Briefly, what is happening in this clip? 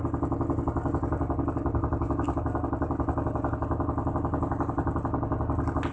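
Ship's lighting generator engine running steadily below deck, a fast, even pulsing hum.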